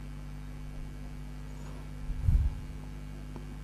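Steady electrical mains hum from a microphone and sound system between spoken phrases, with one brief low bump about two and a half seconds in.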